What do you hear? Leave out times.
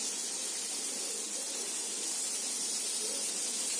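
Steady sizzling hiss of paneer tikka skewers cooking on a hot tawa, basted with oil.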